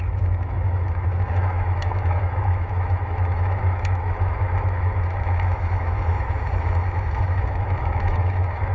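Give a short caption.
Riding noise from a bicycle picked up by its handlebar-mounted GoPro: a heavy low rumble of wind and vibration on the microphone over the steady hiss of tyres on wet pavement. In the later part, scattered knocks and rattles as the bike rolls over brick pavers.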